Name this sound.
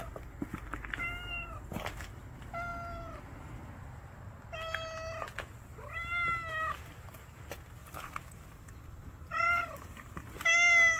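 cat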